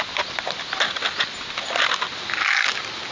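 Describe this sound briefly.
Plastic yogurt cup and its snap-over topping compartment crinkling and crackling in the hands as they are opened and bent. Short clicks run throughout.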